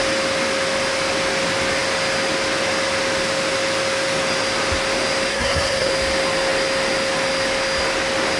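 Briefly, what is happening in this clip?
Pet grooming force dryer blowing air through its hose and nozzle at a dog's coat, a loud steady rush of air with a steady hum.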